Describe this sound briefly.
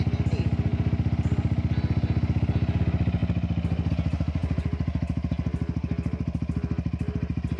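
Yamaha XMAX300 scooter's single-cylinder engine running through a newly fitted PR2 aftermarket exhaust.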